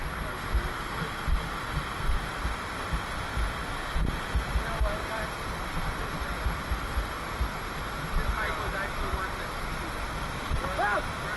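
Footsteps through dry fallen leaves, heard as irregular low thuds, over the steady rush of a nearby creek; a faint voice is heard briefly near the end.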